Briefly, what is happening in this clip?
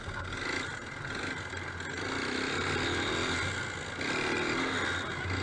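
Honda ATV engine running under way.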